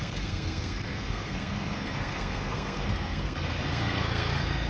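Steady low background rumble with a hiss over it, dipping slightly just before the end.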